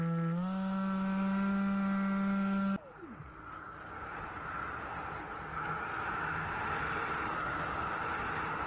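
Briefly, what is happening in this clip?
Onboard sound of a Bixler RC foam plane.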